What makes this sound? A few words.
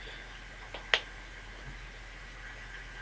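keyboard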